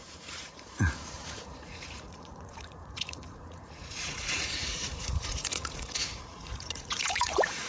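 Water splashing and sloshing as a small white-spotted char is handled and let go at the water's edge, with a sharp splash about a second in and a louder, longer splash near the end.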